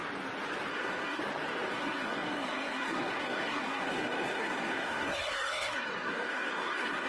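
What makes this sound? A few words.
truck horn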